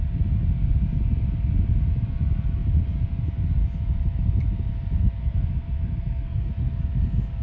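Small metal USB desk fan running steadily at its single high speed: a steady motor hum made of several fixed tones over a low rush of moving air.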